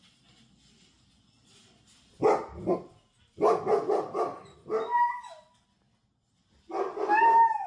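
Pet dogs barking loudly at a Kangal's barking from the TV: two barks, then a quick run of barks with a yelping tail, and after a short pause one longer howling bark that rises and falls in pitch.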